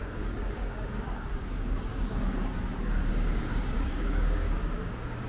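Street ambience: a steady low rumble of road traffic. A small bird gives a quick run of about eight short, high chirps in the first half.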